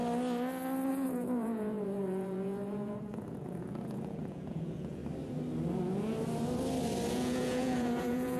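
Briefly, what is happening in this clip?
Fiat Punto autocross race cars revving hard on a dirt track, engine pitch climbing and dropping again and again with gear changes and lifts.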